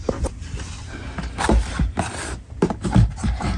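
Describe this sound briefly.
Hands handling a cardboard perfume box and a rubber-coated perfume bottle on a shelf: scattered knocks and taps as they are picked up and set down.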